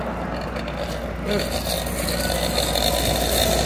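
Ice cream truck's engine running steadily, a low rumble under street noise.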